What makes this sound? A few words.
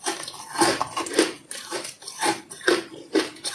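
ice crunching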